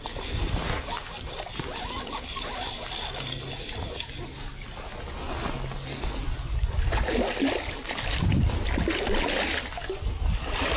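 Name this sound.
water splashing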